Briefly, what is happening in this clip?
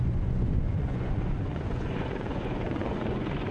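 Landing-craft engines running in choppy water, a deep rumble mixed with wind and water noise.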